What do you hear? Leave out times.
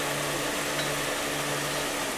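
A car engine running at idle, a steady low hum under a haze of noise, with muffled voices.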